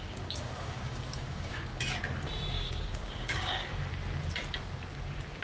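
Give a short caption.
Egg-and-biscuit-crumb-coated fish chops deep-frying in hot oil in a kadai, a steady sizzle. Short scrapes and clinks of a utensil against the pan come now and then as the chops are turned and lifted out.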